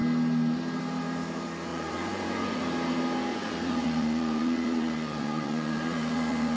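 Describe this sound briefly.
Eureka High Filtration Commercial upright vacuum cleaner running on carpet, a steady motor hum and whine.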